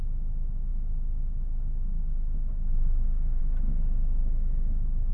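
Low, steady rumble of a car, heard from inside the cabin, growing slightly louder about three seconds in.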